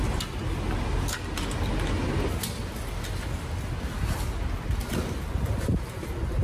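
Sharp metal clicks and knocks from a magnet-fishing magnet and a rusty iron find being handled, the strongest a thump about six seconds in, over a steady low rumble.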